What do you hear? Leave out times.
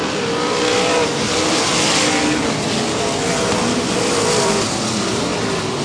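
A field of 360 wingless sprint cars racing, their 360-cubic-inch V8 engines running together, pitch rising and falling as the cars accelerate and lift.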